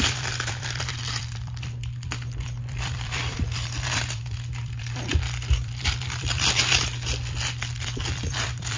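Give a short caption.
A crinkly plush dog toy rustling and crackling in irregular bursts as it is shaken and pulled in a tug-of-war with a puppy.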